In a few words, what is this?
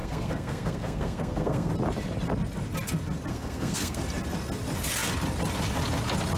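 steam traction engine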